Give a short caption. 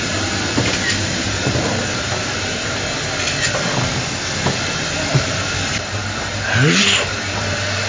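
Steady hiss with a low hum of room noise, with a few faint clicks scattered through.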